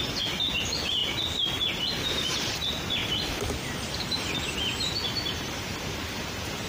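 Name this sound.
songbird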